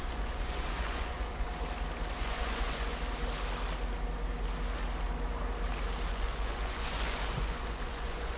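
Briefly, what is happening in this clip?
Steady low hum of the cruise ship MSC Poesia coming in slowly, with faint held tones from its machinery.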